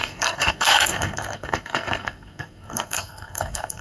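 Fingers handling a small round metal tin and picking at the sticky tape sealing its lid: a run of light clicks and scratches, the loudest about a second in.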